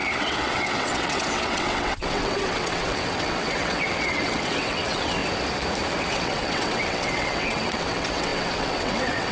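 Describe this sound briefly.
Campfire of dry sticks burning: a steady rushing noise with scattered sharp crackles, faint bird chirps and a constant thin high tone behind it.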